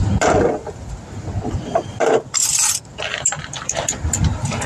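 Steel hand tools (ratchet, extension and socket) clinking and knocking together as they are handled and fitted, a few irregular metallic clinks.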